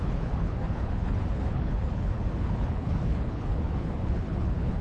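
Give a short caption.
Steady rush of a large waterfall, heaviest in the low end.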